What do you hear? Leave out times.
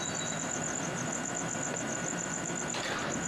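Crickets chirping in a fast, even, high-pitched pulse over steady hiss.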